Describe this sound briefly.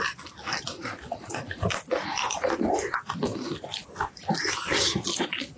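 A person eating close to the microphone: irregular wet chewing, biting and lip smacks.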